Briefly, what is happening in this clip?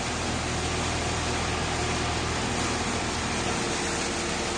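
Portable hammer mill grinding hay as it is forked into the feeder, running steadily along with the engine that drives it.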